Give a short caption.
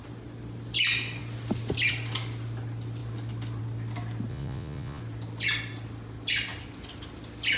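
Pet budgerigars giving short, high chirps, about five of them spaced apart.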